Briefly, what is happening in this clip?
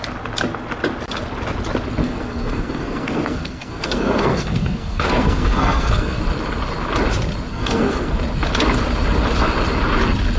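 Mountain bike riding down a dirt jump trail: knobby tyres rolling over packed dirt and gravel and the bike rattling over the bumps, with wind rushing over the microphone. The rolling noise drops away briefly several times along the way.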